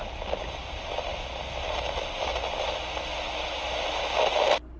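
Car radio static, a hissing, crackling noise that cuts off suddenly near the end, over the low steady rumble of the Mercedes-Benz car's engine and road noise in the cabin.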